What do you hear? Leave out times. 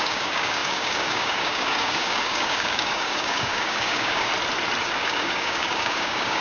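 Heavy rain pouring down on a corrugated roof and running off its edge, a dense steady hiss.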